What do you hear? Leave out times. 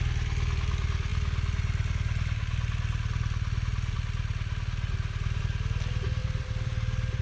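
Off-road motorcycle engine running as it climbs a dirt trail, heard from on the bike.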